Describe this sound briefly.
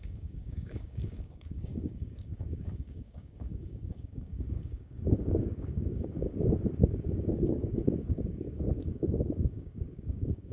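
Wind buffeting the microphone.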